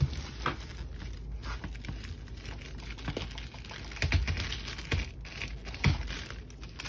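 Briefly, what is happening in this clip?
A parcel being opened by hand: packaging crinkling and tearing in irregular bursts, with a few sharper handling noises.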